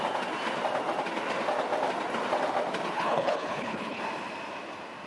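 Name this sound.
train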